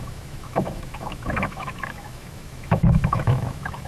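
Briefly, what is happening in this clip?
Kayak being paddled.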